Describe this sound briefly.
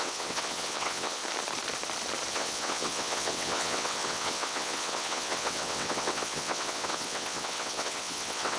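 Steady rain falling, with many separate drops heard striking close by.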